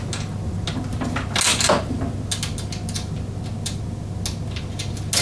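Light clicks and taps of wing nuts being fitted by hand onto the screws of a lawn mower's plastic battery box, with a couple of louder knocks about one and a half seconds in and one near the end.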